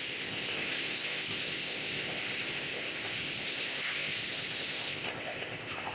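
Food sizzling in a frying pan on an electric hotplate as it is stirred with a spatula. The sizzle dies away near the end, once the pan is lifted off the heat.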